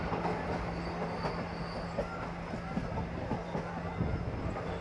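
Train running on the rails, heard from on board: a steady rumble with irregular clicks of the wheels over rail joints and a faint, brief wheel squeal about two seconds in.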